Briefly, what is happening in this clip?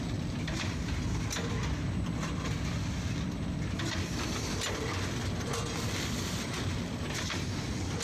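PMI GR-35D dual-lane multi-pack shrink bundler running in production.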